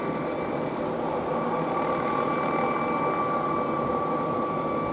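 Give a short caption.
MD 520N NOTAR helicopter running overhead: a steady turbine whine over rotor and fan noise.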